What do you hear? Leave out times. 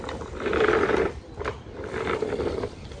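Large plastic toy dump truck pushed by hand over rough concrete.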